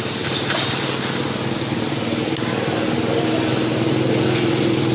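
Motor vehicle engine running in the background: a low, steady hum that grows louder toward the end, as if approaching. A single sharp click nearly two and a half seconds in.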